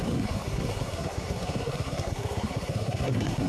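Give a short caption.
Motorcycle engine running while riding, with wind and road noise.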